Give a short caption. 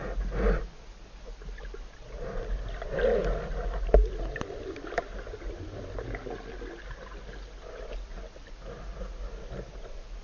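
Muffled underwater noise picked up by a submerged camera: a low rumble and gurgling water, with irregular knocks and bumps against the housing.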